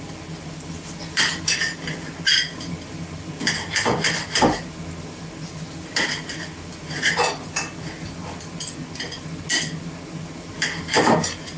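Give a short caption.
Kitchen knife clicking and scraping against a ceramic plate as food is cut on it.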